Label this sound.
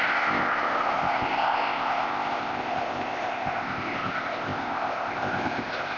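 engine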